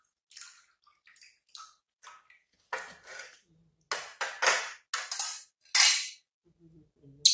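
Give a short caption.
A plate and small plastic cup being handled on the floor, with a coconut set onto the plate.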